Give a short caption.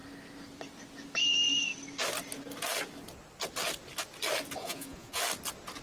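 Moyu 15x15 puzzle cube being turned by hand.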